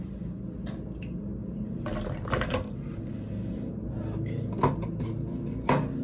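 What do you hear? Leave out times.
Snow crab legs and a clear plastic food container clicking and clattering as hands pick through a seafood boil.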